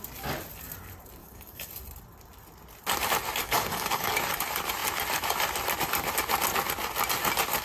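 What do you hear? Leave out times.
Tongs and a wire rack clicking as fried churros are moved into a ceramic baking dish.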